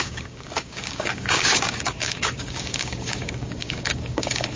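Plastic bags and packaging crinkling and rustling with scattered clicks and taps as a hand rummages in a cardboard box. The rustling is loudest about one and a half seconds in, over a steady low hum.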